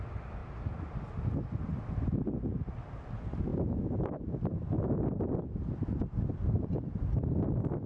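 Wind buffeting the microphone in a low rumble, with the hoofbeats of a four-pony carriage team on arena sand and the carriage running behind them, louder in the second half as the team comes closer.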